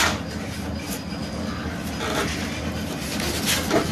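Paper rustling and crackling as the printed letter holding a credit card is handled and the card is peeled off it. There is a sharp, loud crackle just after the start, a faint one about a second in and two more near the end, over a faint steady hum.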